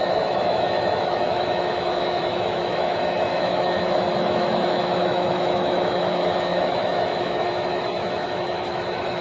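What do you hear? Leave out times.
Doritos-type corn chip extrusion line running: a steady whir of electric motors and fans with a thin, steady high whine.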